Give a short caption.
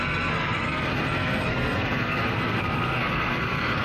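The four GE CF6 turbofan engines of a VC-25A Boeing 747 running at low power as the jet rolls along the runway: a steady jet rumble and hiss that holds even throughout.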